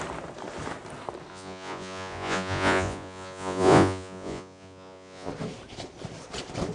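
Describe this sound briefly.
Rustling and swishing of a backpack and jacket fabric being handled and unpacked, with a few knocks and footsteps on a wooden floor.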